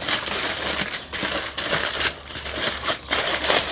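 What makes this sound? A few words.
aluminium foil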